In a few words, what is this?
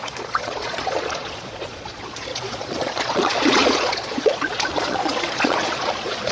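waves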